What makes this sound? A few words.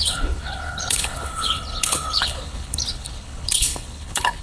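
chopping wood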